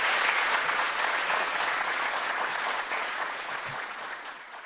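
Audience applauding, a dense patter of many hands clapping that fades steadily away near the end.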